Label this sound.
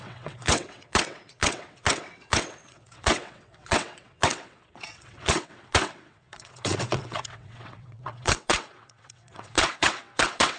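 gunfire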